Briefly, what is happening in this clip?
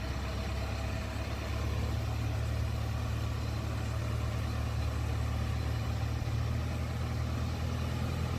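JCB 3DX backhoe loader's four-cylinder diesel engine running steadily while the machine handles a load of hollow concrete blocks in a gripper attachment.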